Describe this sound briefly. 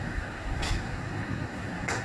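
Kitchen knife chopping baby corn on a plastic cutting board: sharp, irregular taps as the blade hits the board, about eight of them.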